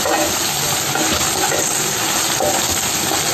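Chopped onions, green chillies and curry leaves sizzling in oil in a non-stick kadai, stirred with a wooden spatula that scrapes and knocks against the pan several times.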